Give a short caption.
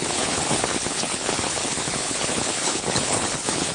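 Heavy rain falling steadily on leaves, wet ground and roofs, an even hiss of downpour.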